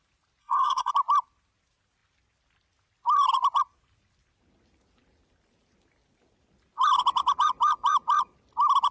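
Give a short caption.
Zebra dove calling.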